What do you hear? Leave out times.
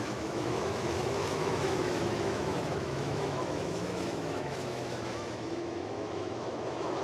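Winged dirt-track sprint cars' V8 engines running at racing speed, their pitch rising and falling in waves as they rev down the straights and lift through the turns.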